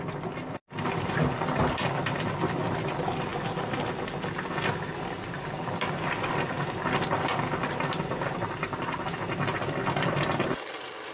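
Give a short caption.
Kimchi and mackerel broth boiling hard in a stainless steel pan, a steady dense bubbling.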